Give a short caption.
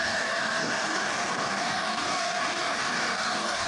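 Steam locomotives, the LNER A4 Pacific 4464 'Bittern' coupled behind a GWR engine, moving slowly along the depot tracks with a steady hiss of steam and rail noise.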